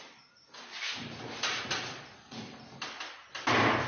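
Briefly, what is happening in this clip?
Kitchen cabinet doors and a tall pull-out pantry unit with wire baskets being handled, giving a series of knocks, clicks and brief scrapes.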